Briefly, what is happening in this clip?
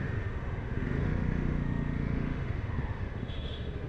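Motor vehicle engine and road noise heard from on board while moving, a steady low rumble.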